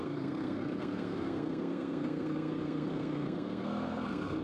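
KTM 1190 Adventure R's V-twin engine pulling steadily in first gear up a steep dirt climb, its pitch dropping and then climbing again near the end.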